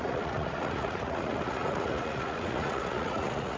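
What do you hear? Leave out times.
Suzuki Gixxer SF motorcycle ridden at speed, close to 90 km/h: its single-cylinder engine running hard under a steady rush of wind and road noise.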